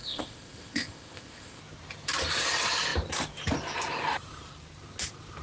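Plastic model-kit sprue being handled and shifted on the workbench: a rustling scrape in the middle and several sharp clicks, the sharpest near the end, from sprue cutters snipping plastic.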